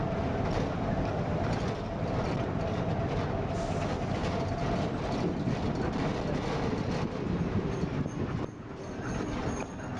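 Zonda YCK6128HC city bus under way, its Cummins ISB245 six-cylinder diesel running with a steady rumble and the rattle of the body and fittings. The noise dips briefly about eight seconds in, then carries on.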